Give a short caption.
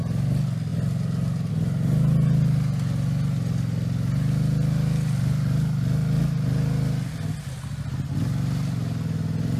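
Four-wheel ATV engine working through deep mud, its pitch rising and falling as the throttle is opened and eased.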